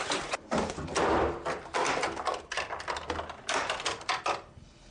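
A bedroom door being shut and locked from outside: a quick run of knocks, thuds and sharp clicks from the door, handle and lock, which dies away about four and a half seconds in.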